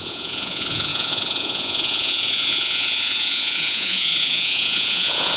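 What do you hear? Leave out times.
16 mm scale garden-railway trains running on the track: wheels on the rails, with steam hissing from a live-steam locomotive. The sound jumps abruptly in level and character several times.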